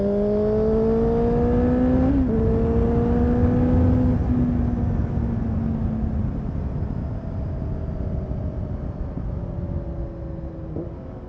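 Kawasaki Z800 inline-four with an Akrapovic exhaust pulling hard through the gears, rising in pitch with two quick upshifts about two seconds apart, then cruising with steady wind rush. A brief blip near the end comes before the sound fades out.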